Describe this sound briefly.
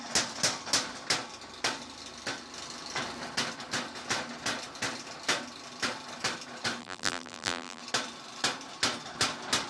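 Spring-clutch mechanical power hammer forging red-hot iron.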